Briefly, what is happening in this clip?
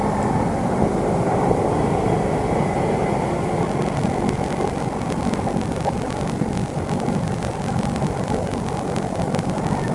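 Motorcycle riding at low speed: steady engine and road noise picked up by a camera mounted on the bike, with other motorcycles running close ahead.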